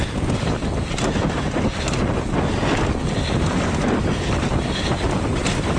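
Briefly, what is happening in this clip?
Wind buffeting the microphone of a camera on a mountain bike descending fast, over the rumble of knobby tyres on a dry dirt trail, with frequent sharp knocks and rattles as the bike goes over bumps.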